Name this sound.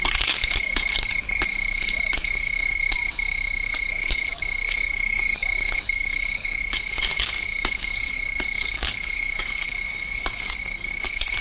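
cricket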